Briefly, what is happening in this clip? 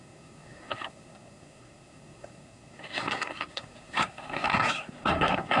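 Handling noise.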